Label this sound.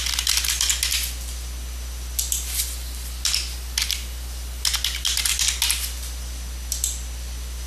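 keyboard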